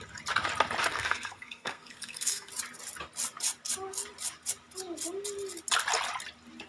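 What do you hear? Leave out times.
A small brush scrubbing the rubber seal of a washing machine's drain valve in a basin of water.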